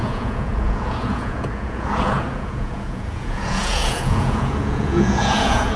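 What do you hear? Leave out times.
Car driving in city traffic: a steady engine and road rumble.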